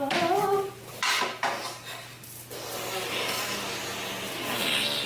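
A hockey stick strikes a puck on a concrete garage floor with a single sharp crack about half a second in, after a short voice sound. Quieter scraping and rubbing follows as the stick works on the floor.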